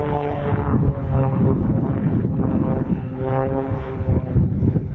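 Extra 330SC aerobatic plane's six-cylinder Lycoming engine and propeller droning through a display pass, the note swelling and shifting in pitch twice as it manoeuvres.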